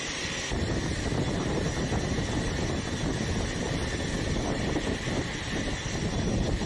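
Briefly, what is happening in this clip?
Lathe running with a gearbox housing spinning on its faceplate while a boring bar cuts a 40 mm bearing-seat bore.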